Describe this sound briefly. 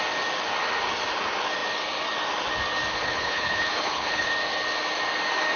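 Conair handheld hair dryer running steadily on spray paint on a stencilled canvas: an even rush of blown air with a constant high whine.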